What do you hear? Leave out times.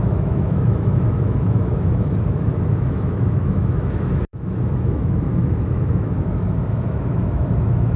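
Steady cabin noise of a car cruising at about 100 km/h: low engine hum mixed with tyre and wind noise.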